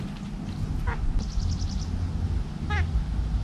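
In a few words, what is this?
babbler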